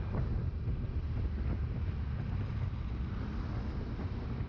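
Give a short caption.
Riding a scooter in traffic: steady wind buffeting the microphone over the scooter's engine and passing road traffic, a dense low rumble throughout.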